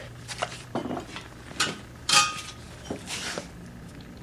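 Light clinks and short scrapes of metal siren motor parts being handled, about five brief sounds spread out, the longest a scrape about halfway through.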